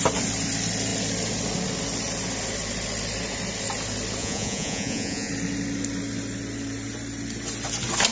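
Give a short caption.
New Holland Kobelco E50.2 mini excavator's diesel engine running steadily under load as the hydraulics lift a bucket of ditch silt and reeds and swing it to the bank. A few short knocks stand out.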